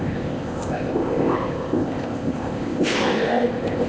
Lyon, Passage de l'Argue
Lyon, Passage de lArgue
Minidisc recording from 1999